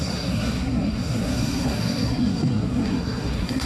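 London Underground train heard from inside the carriage: a steady rumble with a thin, high wheel squeal that fades a little over two seconds in, then a few sharp clicks near the end.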